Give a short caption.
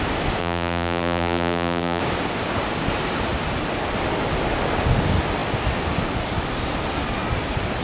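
Steady rush of the Bono tidal bore: turbulent, breaking river water surging past.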